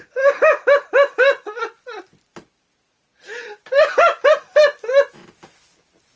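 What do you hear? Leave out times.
A man laughing hard in fits.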